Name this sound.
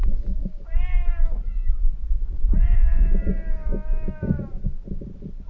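cat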